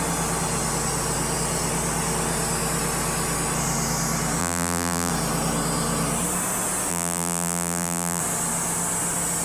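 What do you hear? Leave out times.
Wood-Mizer LT35 portable bandsaw mill's engine running steadily.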